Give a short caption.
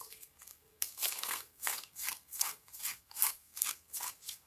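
Glossy slime being squished, poked and stretched by hand in a glass bowl, with clay worked into it, giving irregular runs of sticky crackles and clicks.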